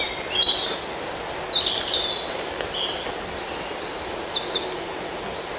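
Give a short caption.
Small birds singing and chirping in woodland.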